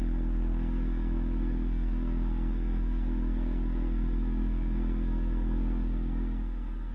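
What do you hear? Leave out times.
A 2017 Ford Mustang's 2.3-litre EcoBoost turbo four-cylinder idling after a cold start, heard through a Ford Performance Borla axle-back exhaust as a steady drone.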